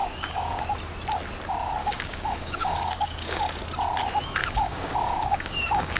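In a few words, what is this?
frogs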